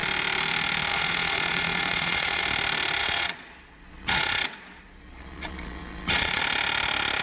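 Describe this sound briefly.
Pneumatic air hammer with a drift punch hammering a ground-off rivet out of a truck's old ball joint, in bursts.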